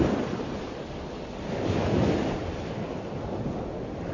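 A rushing, surf-like wash of noise that swells and fades, loudest near the start and again about two seconds in, like waves breaking on a shore.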